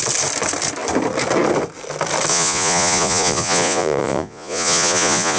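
Two inflated latex balloons being squeezed and rubbed hard against each other, a dense crackling squeak of rubber on rubber that comes in three long stretches.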